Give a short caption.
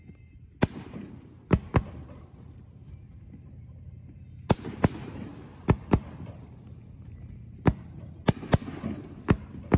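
Aerial fireworks shells bursting overhead: sharp bangs at irregular intervals, some in quick pairs or clusters of two or three.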